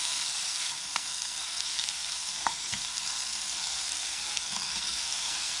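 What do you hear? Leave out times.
Sliced pork loin sizzling in a hot nonstick frying pan.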